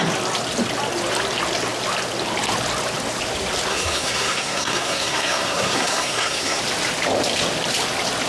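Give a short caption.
Running water trickling steadily, with occasional sharp knocks and clatter over it.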